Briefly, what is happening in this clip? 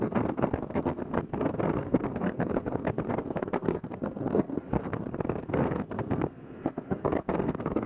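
Noise of riding in a moving road vehicle: a steady rumble of engine and road, broken all the while by rapid crackling buffets.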